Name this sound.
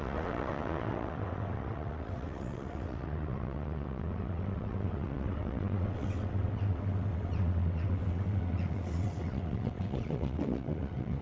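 diesel train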